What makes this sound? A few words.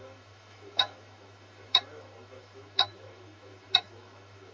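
clock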